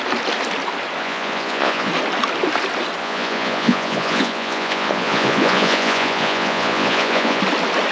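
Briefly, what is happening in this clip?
Shallow creek water rushing and babbling over riffles around a kayak drifting downstream.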